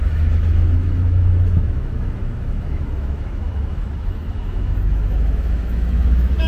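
Cars driving past on the bridge roadway close by, a low rumble that swells as each one passes, with a short horn toot about six and a half seconds in.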